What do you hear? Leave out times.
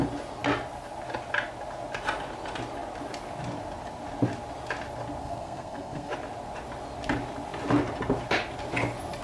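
Hands handling and fitting small parts to the plastic case of an RC transmitter: scattered clicks, taps and light knocks, some in quick clusters, over a faint steady hum.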